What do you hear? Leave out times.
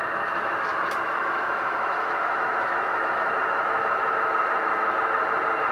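Sound decoder in a model HST power car playing a recorded MTU diesel engine through a small speaker: a steady engine drone with a whine.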